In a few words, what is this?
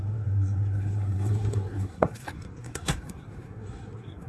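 spice jar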